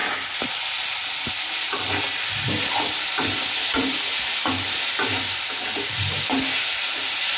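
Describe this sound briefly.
Onions, green chillies, capsicum and tomatoes sizzling in hot oil in a metal kadai, with a steady hiss, while a metal spatula scrapes and stirs them.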